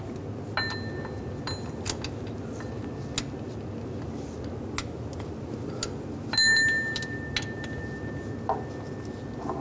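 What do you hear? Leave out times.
Scattered metallic clicks and clinks of a torque wrench and socket extension on the water pump's small bolts as they are torqued to 9 foot-pounds. Several of the clicks ring briefly.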